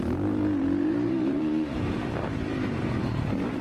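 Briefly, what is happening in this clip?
Dirt bike engine being ridden hard, its revs rising and falling again and again as the throttle is worked.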